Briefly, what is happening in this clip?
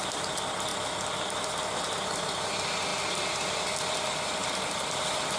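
KiHa 40 diesel railcar standing with its engine idling: a steady, even hum.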